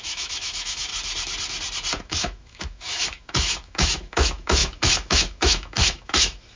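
Sanding block rubbed by hand along the edges of a book's cover boards, trimming the head and tail to height and bevelling them. Quick, light strokes for about two seconds, then slower, louder strokes, about four a second, that stop shortly before the end.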